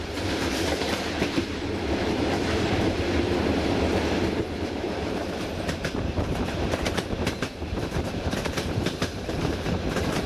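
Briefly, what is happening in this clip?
Passenger coach running on jointed track, heard through an open window: steady rumble and hiss of the bogies with rail-joint clicks throughout.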